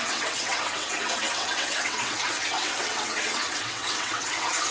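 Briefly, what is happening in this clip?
Aquarium water bubbling and trickling steadily, full of small pops, with a faint low hum beneath.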